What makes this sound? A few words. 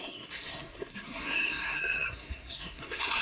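goat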